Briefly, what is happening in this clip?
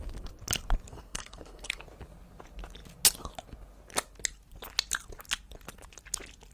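Close-miked mouth sounds of licking and sucking a hard candy cane: irregular wet smacks and sharp clicks of lips and tongue on the candy.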